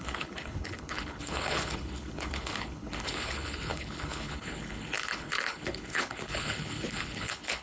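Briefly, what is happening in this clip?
Scissors cutting open a plastic mailer bag and the bubble wrap inside, with the plastic crinkling and crackling as it is handled.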